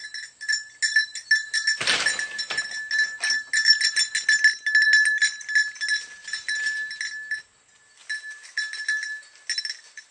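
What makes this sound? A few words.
puppy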